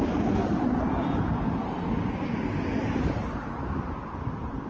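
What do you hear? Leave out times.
City road traffic.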